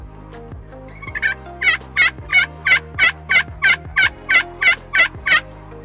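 Merriam's wild turkey calling: a run of about a dozen loud, evenly spaced notes, about three a second, starting about one and a half seconds in and stopping about five and a half seconds in.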